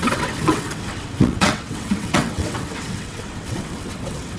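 Plastic CPE housings and parts being handled on a workbench: a few sharp clicks and knocks, the loudest about one and a half seconds in, over steady room noise.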